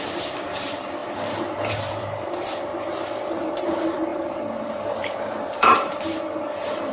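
Hands mixing and kneading crumbly flour dough in a steel plate: soft, irregular rubbing and squishing. About five and a half seconds in there is a single sharp metal clank from a steel utensil, the loudest sound.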